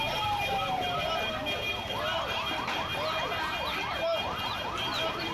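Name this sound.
siren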